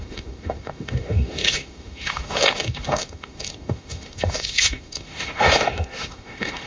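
Calf suckling at a cow's teat: irregular wet sucking and slurping sounds starting about a second in, roughly one or two a second.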